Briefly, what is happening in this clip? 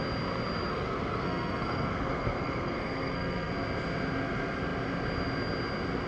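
Niigata SPN-50 horizontal machining centre running with a steady mechanical hum and several steady whining tones while its B-axis rotary table turns the tombstone fixture.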